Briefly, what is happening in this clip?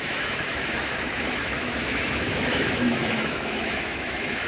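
A train passing close beneath, with its wheels rumbling and clattering on the rails.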